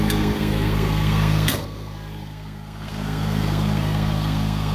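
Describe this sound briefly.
Skyjack SJ6832RT dual-fuel scissor lift's engine running steadily at a constant speed, with a steady low hum.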